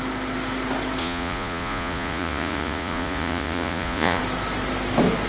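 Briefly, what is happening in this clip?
VW Passat idling, a steady whir with a constant low hum.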